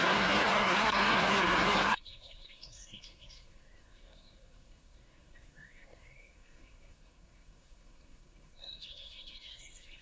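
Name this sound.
noise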